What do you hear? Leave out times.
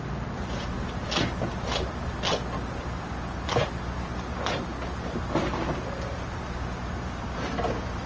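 Short scrapes and knocks, about a dozen at uneven intervals, of a wooden root stick being worked into the moss-covered soil of a bonsai root ball to loosen it for repotting, over a steady low hum.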